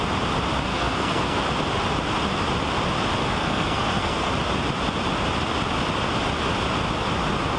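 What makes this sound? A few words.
car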